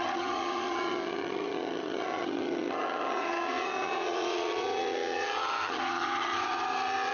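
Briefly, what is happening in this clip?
Racing motorcycle engine at full effort, heard from on board: the revs sink and climb through the corners, with several sudden jumps in pitch at gear changes, over a steady rush of wind.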